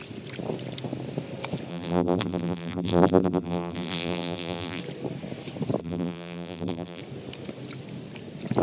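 Hands squelching and sloshing through wet mud and shallow muddy water, in irregular bursts, loudest about three seconds in and again near the end.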